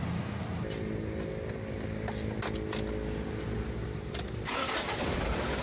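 Suzuki's engine idling steadily, left running while the brakes are bled, with a few light clicks in the middle. About four and a half seconds in, a louder burst of rustling noise.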